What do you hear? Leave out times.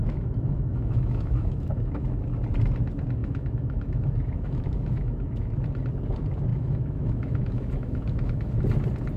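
A car running along the road: a steady low engine and road rumble, with scattered light knocks and rattles.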